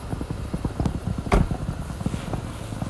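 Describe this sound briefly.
Truck rolling slowly down an icy, snow-covered driveway, its tyres crackling and crunching over snow and ice over a low steady engine rumble, with wind on the microphone.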